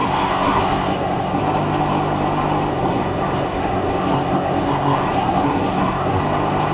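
Hoover Dynamic Next front-loading washing machine running mid-cycle: a steady low motor hum with a hiss over it. The hiss eases slightly about a second in.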